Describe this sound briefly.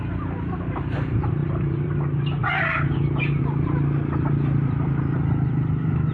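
A flock of chickens clucking while they peck at scattered feed, with a few short, sharp squawks standing out.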